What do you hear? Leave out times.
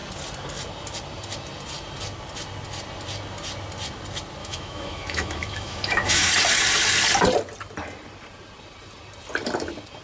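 A OneBlade Genesis single-edge safety razor scraping through lathered stubble in rapid, even short strokes.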